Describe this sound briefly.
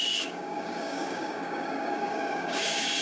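Gas regulator and burner of a live-steam model boat hissing.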